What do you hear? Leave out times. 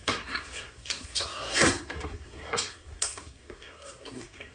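Metal spoons and chopsticks clinking and scraping against bowls, a pan and a metal tray as two people eat, in irregular light clicks.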